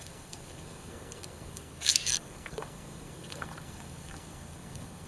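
Fly reel's drag giving line in a short run about two seconds in as a hooked channel catfish pulls against it, with a few faint ticks around it. Under it, faint water lapping and a steady low hum.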